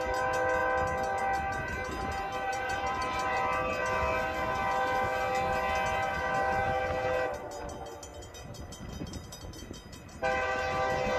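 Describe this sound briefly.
Freight locomotive's multi-chime air horn sounding the grade-crossing signal: long, long, short, long.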